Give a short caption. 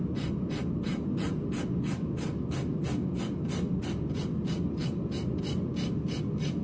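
Farrier's hoof rasp filing the outer wall of a horse's hoof in quick, even, repeated strokes.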